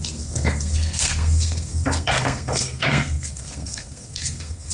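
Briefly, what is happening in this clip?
Paper masking tape being pulled and wrapped by hand around a wire flower stem: a series of short, soft crackles and rustles.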